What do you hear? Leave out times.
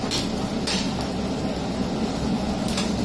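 Metal spoon stirring and scraping in a frying pan.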